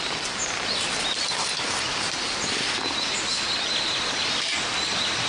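Steady outdoor background hiss with birds chirping high and briefly now and then, and a few light clicks of chopsticks and dishes as people eat.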